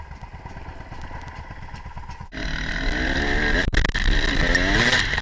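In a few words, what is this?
dirt bike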